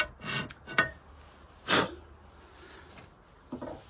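Bastard file rasping on the edge of a negative carrier's opening: a few short strokes in the first two seconds, the loudest about two seconds in, then a pause and one lighter stroke near the end.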